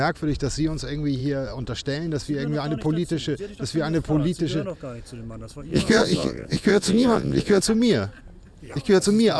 Sendung Radio FSK/Aporee in der Großen Bergstraße wird von der Polizei verboten. Teil 6 - 1.11.2009
Hamburg, Germany, November 2009